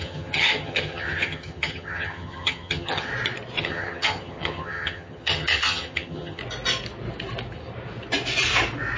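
A small plastic radio remote-control receiver module and its wires being handled: irregular clicks, taps and light rattles of plastic. The sharpest clicks come a little under half a second in and again around five and a half seconds in.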